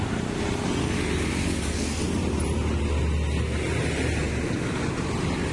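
Heavy truck's engine passing close by, a deep steady drone that swells in and falls away near the end. Road traffic noise underneath.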